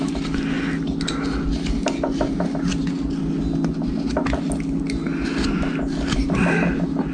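A carving knife paring wood in short cuts: faint scraping strokes and small clicks, over a steady low hum.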